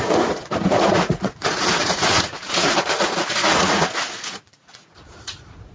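Rustling and light clicking and clattering of small things being handled close by, stopping about four seconds in.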